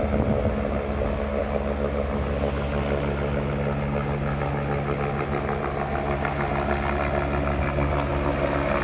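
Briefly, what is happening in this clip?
Air ambulance helicopter flying low.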